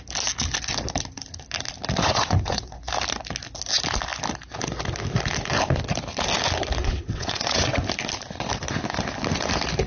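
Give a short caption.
Foil wrapper of a 2020 Panini Donruss football card pack being torn open and crinkled by hand: an irregular crackle of tearing and rustling foil.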